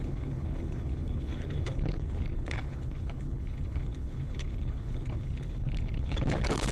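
Steady low rumble of a car driving, heard from inside the vehicle, with a few sharp clicks. About six seconds in, a loud harsh noise breaks in.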